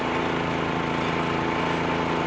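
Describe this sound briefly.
U-Mount leaf blower on a John Deere 1025R compact tractor, running steadily at constant speed as it blows leaves, together with the tractor's engine.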